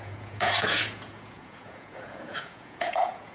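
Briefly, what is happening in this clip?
A ladle knocking and scraping against a plastic bucket and jugs while raw soap batter is ladled out and poured. About half a dozen short, soft clatters.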